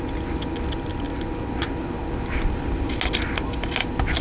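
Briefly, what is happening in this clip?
Small plastic and metal parts of a model locomotive's drive truck clicking and clinking as they are pried apart with pliers and handled.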